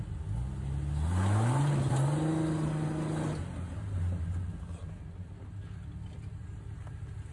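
Rock crawler's engine revving up as the vehicle climbs a rock ledge: the pitch rises over about a second and a half and holds for about two seconds, then drops back to a low idle just before the halfway point.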